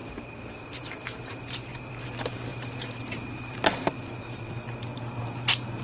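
Scattered light clicks and taps of dogs' claws on a wooden deck, with two sharper clicks about four and six seconds in, over a steady low hum.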